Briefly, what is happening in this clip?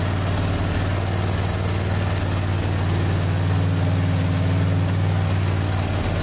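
Briggs & Stratton Intek V-twin engine of a Husqvarna R 214 TC riding mower running steadily with a constant low hum, not long after a cold start.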